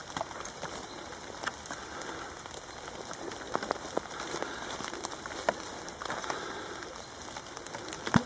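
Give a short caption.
Light, irregular pattering and crackling of rain drops on plastic carrier bags and fallen leaves.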